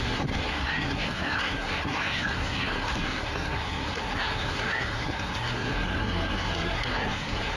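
Steady low running of a small motorboat engine with wind on the microphone, and faint voices carrying across the water from the rowing eight.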